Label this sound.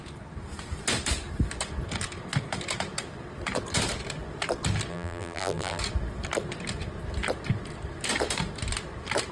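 clicking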